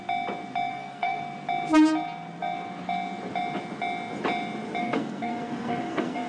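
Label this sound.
level crossing bell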